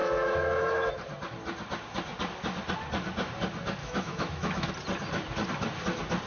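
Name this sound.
steam locomotive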